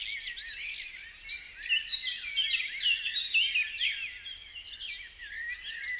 Unnamed Road, Kostanjevica na Krasu, Slovenia - Birds in the forest